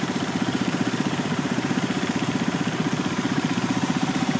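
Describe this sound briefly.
Small garden tractor engine running steadily, with a fast, even putter.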